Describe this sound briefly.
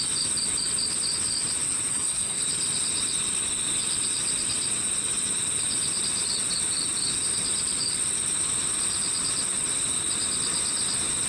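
Crickets and other insects chirping in repeated pulsed trills over a steady high insect drone.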